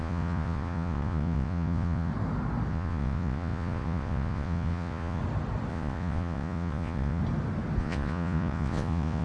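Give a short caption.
Steady outdoor background noise, a low rumble such as distant traffic.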